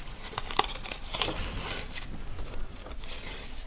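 Paper pennants rustling and crinkling as a gingham ribbon is threaded through the pre-cut slits in the card stock, with small irregular clicks of paper being handled.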